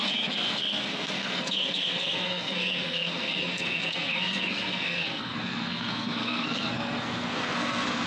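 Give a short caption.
Small birds chirping.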